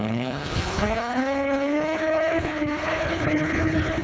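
Nissan 350Z's V6 through a competition exhaust, revving hard as the car launches, the pitch climbing over about two seconds and then holding high, with tyres squealing.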